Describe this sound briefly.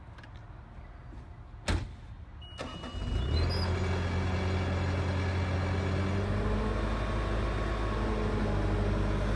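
A sharp knock, a short high beep.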